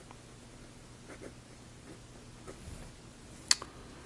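Zebra V-301 fountain pen's fine hooded nib writing on paper, faint light scratching strokes, with one sharp click near the end.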